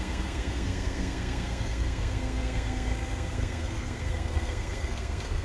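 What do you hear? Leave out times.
Dennis Trident double-decker bus's Euro 2 diesel engine and driveline heard from the upper deck while under way: a deep steady rumble with a droning whine that holds.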